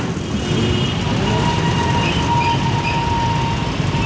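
A heavy container truck rolls through deep floodwater, its tyres churning and sloshing the water over a steady heavy-vehicle rumble. A thin, steady squeal sets in about a second in and holds.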